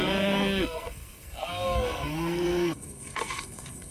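Cows mooing: two long moos, the second starting about one and a half seconds in. A sharp click follows near the end.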